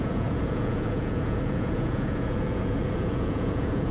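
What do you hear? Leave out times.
Helicopter in flight heard from inside the cockpit: the engine and rotor run with a steady low hum and a faint high whine over dense cabin noise.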